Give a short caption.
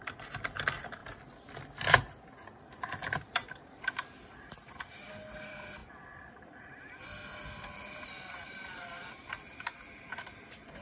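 Plastic clicks and clacks from a Sharp VL-E630 camcorder being handled: buttons pressed, the cassette door opened and the cassette compartment raised and shut.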